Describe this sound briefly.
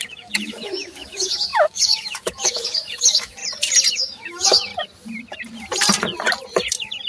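Francolin chicks and an adult calling with many short, high chirps and soft clucks, in scattered bursts, over light clicks and scratches as they peck in dry soil.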